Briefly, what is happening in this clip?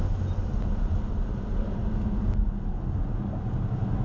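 BMW F80 M3's twin-turbo inline-six heard from inside the cabin under hard acceleration on track, its pitch climbing several times and dropping sharply at upshifts, over steady road and wind noise.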